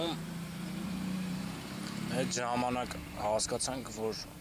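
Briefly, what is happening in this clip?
A man speaking Armenian in short phrases with pauses, over a low steady hum that is loudest in the gap between his phrases.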